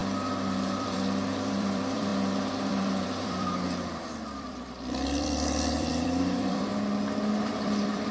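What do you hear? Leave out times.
CAT D6R XL crawler bulldozer's diesel engine running under load as the blade pushes soil, with a steady pulsing note.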